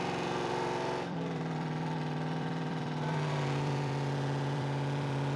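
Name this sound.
car engine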